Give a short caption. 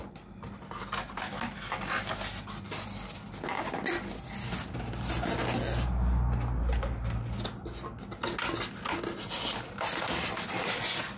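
Cardboard and polystyrene foam packaging handled while unboxing an appliance: irregular rustling, scraping and light knocks.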